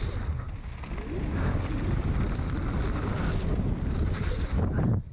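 Wind buffeting the microphone over the rumble and rattle of a downhill mountain bike running fast over a wet, rough dirt trail, with tyre hiss on the mud; the noise dips briefly near the end.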